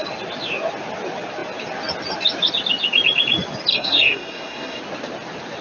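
A small songbird singing faintly: a rapid trill a little before halfway, then a couple of quick falling notes.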